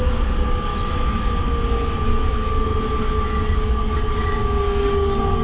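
E501 series electric train motor car running: a low rumble under a steady electric whine, with a second whine slowly falling in pitch as the train slows, heard from inside the car.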